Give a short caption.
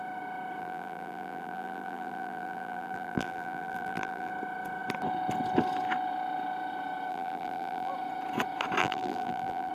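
Ship's rescue-boat davit winch heaving the boat up.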